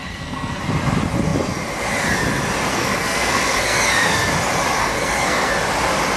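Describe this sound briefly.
Great Northern electric multiple unit pulling away, its traction motors whining in steps that climb in pitch as it gathers speed.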